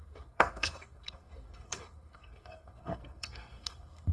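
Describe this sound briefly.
Close-up eating sounds of a man chewing Khmer rice noodles (num banh chok) and fresh greens, with sharp clinks of a metal spoon and chopsticks against ceramic bowls scattered throughout.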